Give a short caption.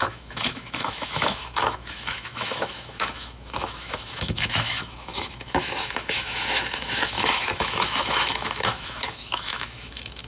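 Paper stickers being peeled from their backing sheet and pressed onto a planner page over a plastic sheet.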